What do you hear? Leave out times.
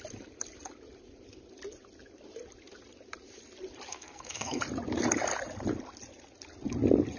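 Seawater lapping and sloshing among breakwater rocks on a rising tide.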